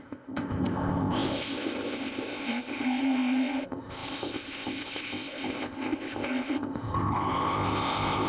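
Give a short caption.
Turning gouge cutting the outside of a small beech bowl blank spinning on a Union Graduate wood lathe: a continuous hissing, scraping cut with the lathe's hum underneath.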